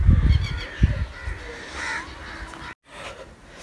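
A few distant bird calls over a low rumble in the first second; the sound drops out briefly about three seconds in.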